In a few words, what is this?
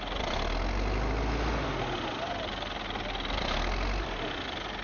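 skidder engine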